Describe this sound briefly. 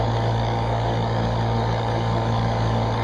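Small outboard motor on a canoe running steadily under way, with the wash of water along the hull.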